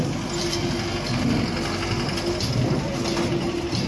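Many Garo long drums beaten together in the Wangala dance, a dense, steady rumble of beats over crowd noise, with a low held note sounding in several stretches.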